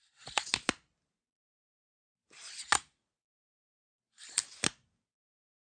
Sound effects > Objects / House appliances
Tripod Leg Unlock/Extend B
Extending and retracting a tripod. Recorded with a Zoom H2n, using only the mid microphone (single cardioid condenser)
camera, extend, lock, monopod, protract, retract, selfie, selfiestick, stick, tripod, unlock